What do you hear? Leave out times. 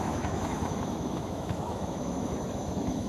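5-inch gauge Minx tank steam locomotive running under steam: a steady rush of exhaust steam with the rattle of its wheels on the rails.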